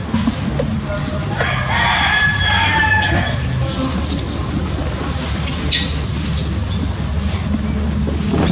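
A rooster crows once, about one and a half seconds in, lasting a second and a half. Thin high whistling tones follow twice, and there is a sharp chirp near the end.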